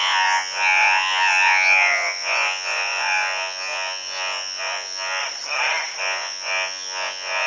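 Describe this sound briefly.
Andean cock-of-the-rock calls.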